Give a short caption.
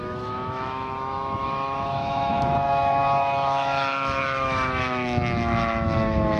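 The 3W 70cc petrol engine of a 1/5-scale RC SBD Dauntless model plane, running at speed as the plane flies past.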